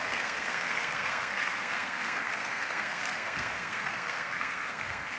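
A large audience applauding steadily, tapering off slightly near the end.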